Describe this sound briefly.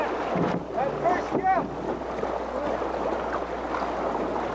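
Wind on the microphone and water washing around a small aluminium boat, with no motor running.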